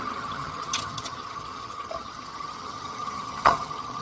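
Chicken and chopped tomatoes frying in oil in a steel karahi: a steady sizzle as the tomatoes go in. There are a few light clicks about a second in and one sharp click near the end.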